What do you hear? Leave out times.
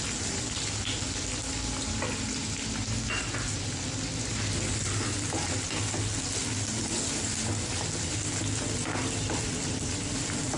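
Freshly added chopped onion sizzling steadily in hot oil in a kadhai, stirred with a wooden spatula, with scattered sharper clicks and scrapes against the pan.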